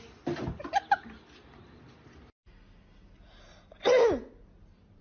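A Scottish Fold cat sneezing once, a short, sharp burst whose pitch falls away.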